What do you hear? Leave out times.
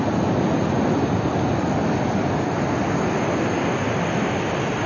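Ocean surf breaking on a sandy beach.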